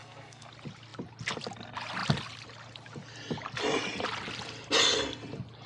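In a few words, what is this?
rowing oars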